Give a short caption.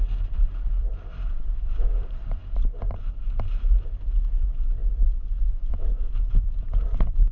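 Downhill mountain bike rolling fast down a dirt trail: heavy wind rumble on the microphone, tyre noise and frequent short knocks and rattles of the bike over bumps.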